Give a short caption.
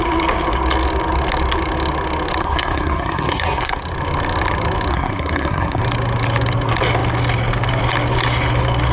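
Cannondale bicycle riding along a concrete path, heard from a camera mounted on the bike: a steady rolling hum with low wind rumble on the microphone, and frequent sharp clicks and rattles from the bike over bumps in the path.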